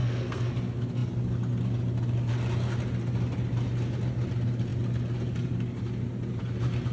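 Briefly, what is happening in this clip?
Electric arc furnace melting scrap steel: a loud, steady low hum from the arc with irregular, harsh crackling over it.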